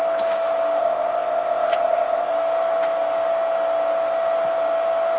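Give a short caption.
Room tone: a steady mid-pitched electrical hum over faint hiss, with a couple of faint clicks.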